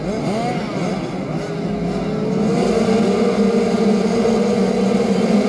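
A row of 65cc two-stroke motocross bikes revving on the starting line, several engines blipping up and down at first, then held together at steady high revs from about two and a half seconds in, waiting for the gate to drop.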